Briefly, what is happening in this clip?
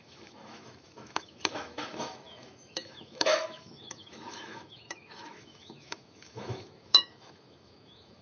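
Hands mixing raw ground-meat stuffing in a glass bowl, with irregular clinks and taps against the glass and a few louder knocks.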